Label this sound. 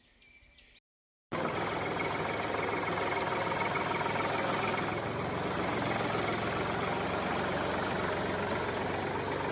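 engine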